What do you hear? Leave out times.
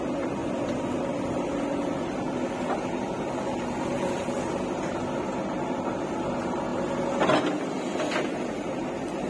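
JCB 3DX backhoe loader's diesel engine running steadily as the backhoe works.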